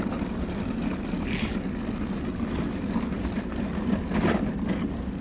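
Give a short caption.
Steady rolling rumble of a city street: passing traffic and a loaded shopping trolley pushed over the pavement.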